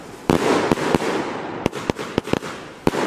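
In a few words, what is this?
fireworks battery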